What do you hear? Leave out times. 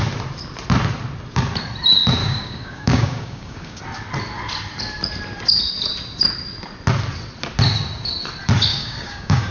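A basketball bouncing again and again on a hard concrete court during a game, in short sharp thuds at an uneven pace, with players' voices calling out between them.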